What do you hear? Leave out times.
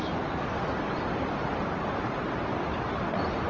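Steady rush of shallow flowing stream water.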